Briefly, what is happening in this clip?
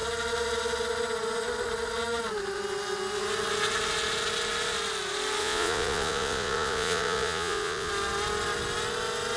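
Blade 200 QX quadcopter's motors and propellers whining, heard from the camera on board, loaded with the extra weight of the camera; the pitch rises and falls as the throttle changes.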